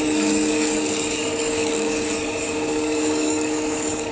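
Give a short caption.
Wood lathe motor humming steadily while a turning chisel cuts the spinning wood, with a scraping hiss that swells and eases as the tool is worked.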